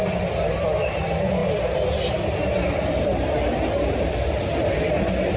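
Indistinct chatter of a crowd over a steady low rumble, with no nearby voice standing out.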